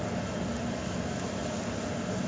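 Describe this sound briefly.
Steady, loud roar of a commercial kitchen.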